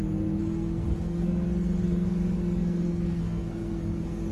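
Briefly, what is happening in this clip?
Old Chevy C10 pickup cruising at highway speed, heard from inside the cab: a steady engine drone over road and wind noise.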